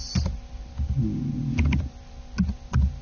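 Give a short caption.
Typing on a computer keyboard: irregular key clicks as a line of Java code is entered. A low, voice-like hum comes and goes in between.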